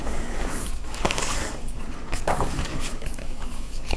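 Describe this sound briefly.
Pages of a hardcover rulebook being turned by hand: paper rustling with scattered light clicks.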